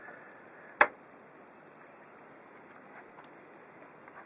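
A single sharp click about a second in, then a few faint ticks over low room hiss.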